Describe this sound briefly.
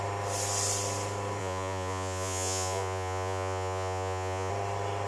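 Steady electric hum of a potter's wheel motor, with a few short high bird chirps over it.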